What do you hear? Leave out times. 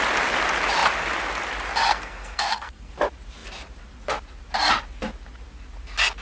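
An ebony veneer being pressed down by hand onto a freshly glued guitar headstock.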